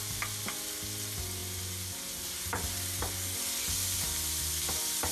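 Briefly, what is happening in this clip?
Oil sizzling in a frying pan on a gas burner.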